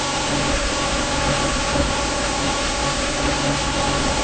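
Steady hiss with a faint constant hum made of several evenly spaced tones; no speech.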